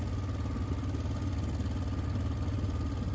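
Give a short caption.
Motorcycle engine running steadily, a loud even hum that stays close up throughout.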